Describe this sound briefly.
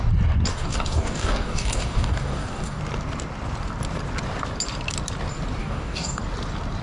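A climber's rope and climbing hardware being handled, with repeated low thuds of handling noise on a body-worn camera and many short sharp clicks and clinks of metal gear.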